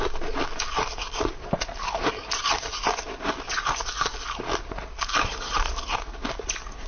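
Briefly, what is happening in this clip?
Crisp crunching of frosty white ice.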